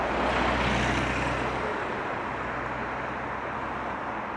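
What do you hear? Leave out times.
City street traffic.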